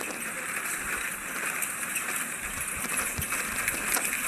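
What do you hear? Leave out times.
Safari vehicle travelling along a rough dirt track: a steady rushing noise with scattered short knocks and clicks from the bumpy ride.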